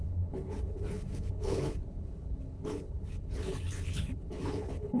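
A spatula scraping and stirring in a wok in short irregular strokes, with water poured from a plastic jug into the wok near the end, and one sharp knock shortly before it ends.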